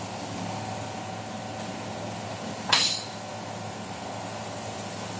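Steady shop hum with one sharp metal clank about two and a half seconds in and two lighter clicks near the end, from metal parts and tools being handled at a welding bench.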